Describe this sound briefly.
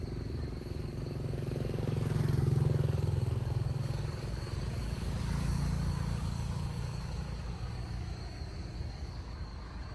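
Street traffic.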